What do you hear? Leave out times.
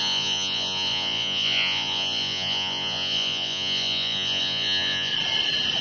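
Bornean rainforest morning chorus: insects keep up a steady, high drone at two pitches while birds call now and then.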